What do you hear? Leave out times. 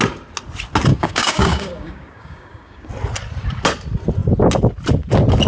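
Stunt scooter on stone stairs and paving: hard clacks as the deck and small wheels land on the steps, and rough rolling of the wheels over the slabs.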